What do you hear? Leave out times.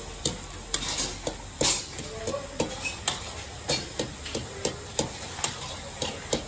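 Metal ladle stirring chicken karahi in a black karahi wok over high heat.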